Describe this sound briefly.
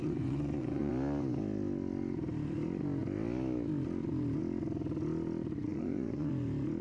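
Small motorcycle engine running under riding load, revving up and down over and over as the throttle is worked, with steadier stretches in between.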